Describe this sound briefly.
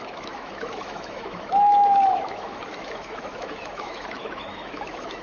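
Steady running water with a few bird calls over it.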